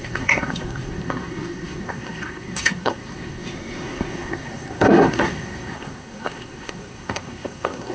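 A few scattered knocks and clinks from things being handled, like dishes or utensils, in a small room; the loudest comes about five seconds in.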